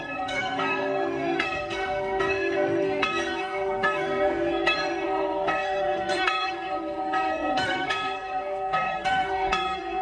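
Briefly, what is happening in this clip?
Church bells ringing without pause, many quick strokes overlapping into a continuous peal.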